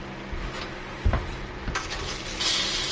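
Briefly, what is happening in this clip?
Vegetables being stirred in a steel wok with a wooden spatula.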